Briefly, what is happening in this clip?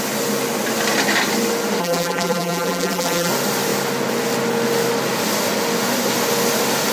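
Green Machine 636 compact street sweeper running as it drives and sweeps leaves.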